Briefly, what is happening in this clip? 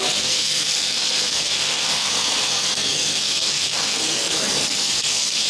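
Prawns sizzling in hot olive oil in a paella pan, a steady frying hiss as they are seared to take colour while staying raw inside, with a couple of faint utensil clicks.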